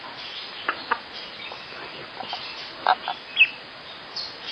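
Chinese goose gosling, about three weeks old, giving a few short peeps, the clearest about three and a half seconds in.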